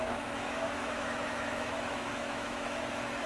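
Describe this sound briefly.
Steady hum of a powered-up CNC milling machine, with two steady tones.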